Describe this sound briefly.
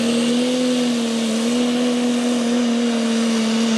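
Two diesel pulling trucks, one after the other, running at full throttle while dragging a weighted pulling sled. The first engine's note wavers up and down.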